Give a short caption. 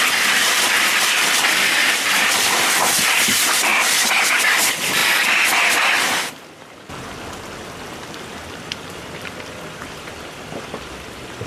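Airless paint sprayer gun with its nozzle off, jetting a spray of paint into a plastic bucket.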